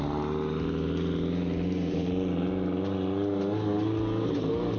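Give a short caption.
Sports car engine accelerating as the car pulls away.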